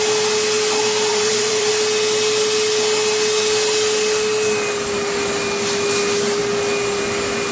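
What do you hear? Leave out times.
Vacuum cleaner with a small hose running with a steady whine that dips slightly in pitch a couple of times, sucking aluminum shavings out of a freshly tapped head-bolt hole in an engine block.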